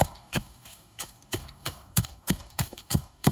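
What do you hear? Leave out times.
A knife chopping a dressed rooster into pieces on a leaf-covered wooden board.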